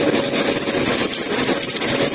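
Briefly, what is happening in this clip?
Automatic pipe-to-flange welding machine at work: a steady, dense crackling hiss from the weld as the pipe turns under the torch.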